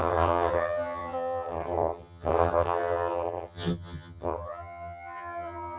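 Kitten growl-yowling to guard its plush toy from a reaching hand: a long drawn-out yowl that drops in pitch at the end, a harsh noisy growl, then a second long yowl. A sharp click comes about four seconds in.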